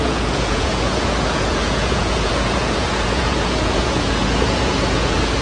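A steady, even hiss of room noise with no distinct events.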